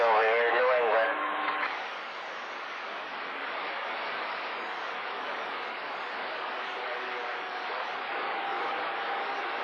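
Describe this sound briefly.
CB radio receiving skip on channel 28.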